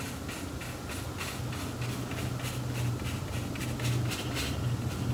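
Paintbrush strokes on a painted board, heard as faint, quick, irregular scratches and taps of the bristles dabbing acrylic paint.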